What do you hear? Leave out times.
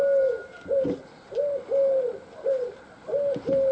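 A dove cooing.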